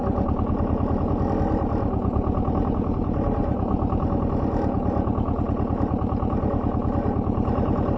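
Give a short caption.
Small tractor's engine running steadily while it pulls a multi-tine subsoiler through the soil.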